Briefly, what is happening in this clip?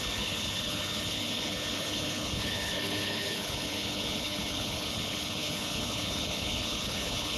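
Vacuum cleaner running steadily, its metal wand sucking up thick dust and loose dirt.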